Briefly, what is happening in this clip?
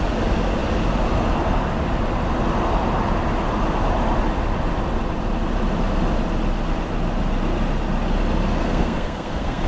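A car driving at steady speed: constant tyre and road noise over a low engine hum.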